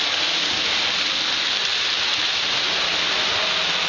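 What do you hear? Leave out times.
Hornby model trains running on the layout: a steady rolling hiss of wheels on the track, with a faint motor hum that comes and goes.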